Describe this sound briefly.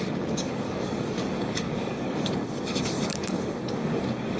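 Steady airliner cabin noise aboard an Airbus A380 in climb, an even rumble and hiss. A few small clicks sound over it.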